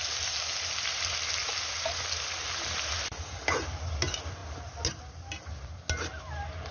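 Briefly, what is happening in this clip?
Food sizzling steadily as it fries in a pan, with scattered light clicks.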